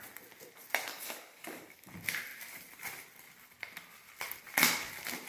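Plastic shrink-wrap crinkling and crackling as it is peeled off a stack of cardboard game-token punchboards, in irregular crackles, loudest about half a second in and again near the end.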